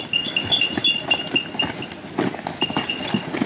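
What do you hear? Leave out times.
Livestock moving about.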